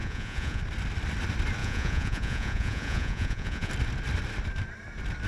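Wind buffeting the microphone over the steady low rumble of an open-air dune-ride vehicle driving along a sand trail.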